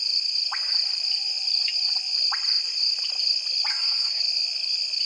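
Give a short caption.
Night chorus at a waterhole: insects keep up a continuous high, pulsing shrill trill.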